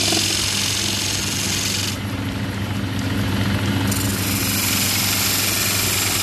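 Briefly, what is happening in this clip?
Wood lathe running with a steady motor hum while a hand-held gouge cuts the spinning wooden blank, giving a hiss of shavings that starts and stops several times as the tool is pressed in and eased off.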